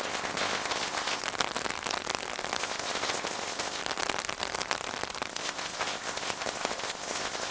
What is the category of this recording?
Soundscapes > Nature